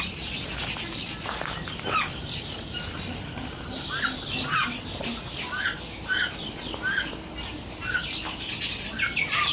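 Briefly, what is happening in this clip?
Many small birds chirping and twittering without a break.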